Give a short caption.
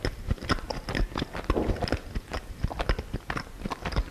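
Close-miked chewing of a soft macaron.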